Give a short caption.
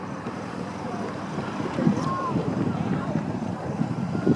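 Wind buffeting the microphone.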